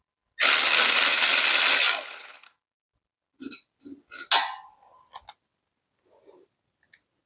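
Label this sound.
electric ratchet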